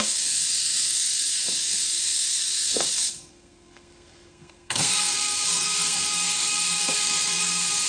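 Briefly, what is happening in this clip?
Pneumatic TSV-150 safety-valve lapping machine starting on compressed air.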